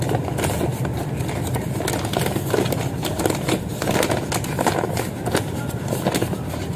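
Black plastic planting bag crinkling and rustling as it is handled and filled with crumbly soil, with many small irregular clicks and rustles throughout.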